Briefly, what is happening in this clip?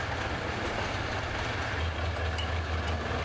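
T-55 tank's V-12 diesel engine running as the tank drives, a loud, steady, deep engine sound.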